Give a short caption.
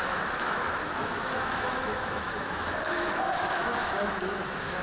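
Live ice hockey play in an echoing arena: a steady wash of on-ice noise, with indistinct shouts and voices of players and onlookers and an occasional sharp clack of stick or puck.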